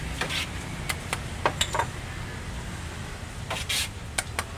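Metal ladle clinking and scraping against a large metal pot of rice porridge and a ceramic serving bowl as the porridge is scooped out. It comes as a dozen or so sharp, separate clinks, bunched together near the end.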